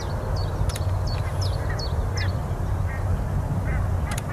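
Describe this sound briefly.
Birds calling.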